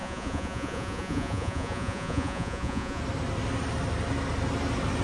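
Engine drone and road noise inside a moving truck's cab, steady and growing slightly louder.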